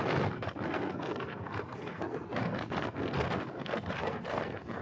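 Diesel railcar train running along the line, heard from on board: a steady loud rush of noise with irregular rattling and clattering of the carriage.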